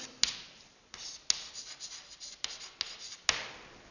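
Chalk writing on a chalkboard: faint scratching strokes broken by several short taps, the sharpest about three and a half seconds in.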